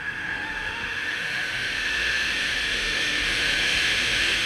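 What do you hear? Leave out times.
Snowmobile engine running at trail speed, its pitch rising and falling as the throttle is opened and eased, over a steady hiss.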